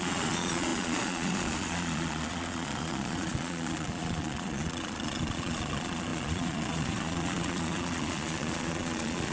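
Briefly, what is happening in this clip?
A Kubota tractor's diesel engine running steadily under load as the tractor works a flooded rice paddy on steel cage wheels.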